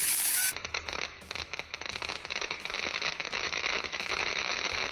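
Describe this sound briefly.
Ground fountain fireworks hissing and crackling as they spray sparks.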